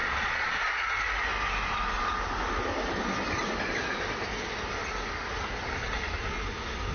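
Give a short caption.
Container freight train's loaded flat wagons rolling past at speed: a continuous wheel-on-rail roar.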